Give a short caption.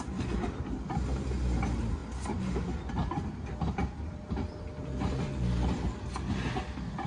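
Sheffield Supertram tram passing close by over pointwork and crossings: a low rumble with many sharp clacks as the wheels run over the rail gaps.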